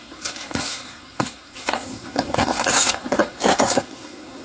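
Cardboard toy boxes with plastic windows being handled and moved: scattered taps, scrapes and rustles, busiest about two and a half to four seconds in.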